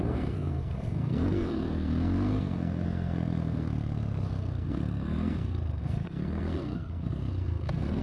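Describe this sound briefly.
Honda CRF230 dirt bike's single-cylinder four-stroke engine running hard under riding, its pitch rising and falling over and over as the throttle opens and closes and the gears change.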